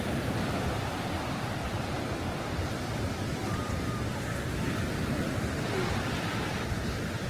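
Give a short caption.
Small waves breaking and washing up a sandy beach, a steady surf hiss, with wind buffeting the microphone.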